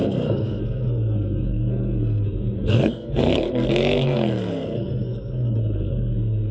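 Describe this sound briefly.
SN95 Ford Mustang GT's V8 idling and being revved in short throttle blips.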